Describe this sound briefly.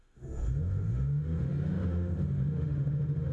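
Quadcopter crashing and tumbling in grass.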